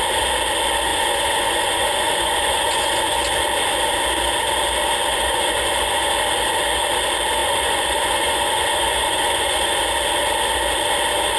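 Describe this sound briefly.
Steady drone of an aircraft's engine in flight during the approach, with several constant tones over a low rumble and no change in power.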